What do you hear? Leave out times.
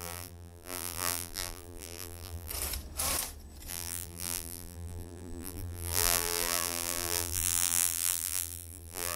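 Axial SCX10 III CJ7 1/10-scale electric RC crawler driving: the whine of its electric motor and geared drivetrain comes in stop-and-go bursts, rising and falling in pitch as the throttle is worked.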